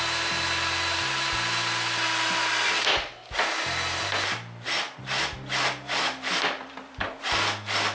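Cordless drill boring holes in the boat's windscreen frame rail. It runs steadily for about three seconds, then goes in short stop-start bursts, about two a second.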